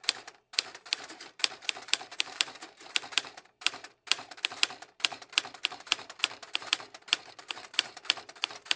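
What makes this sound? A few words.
clicking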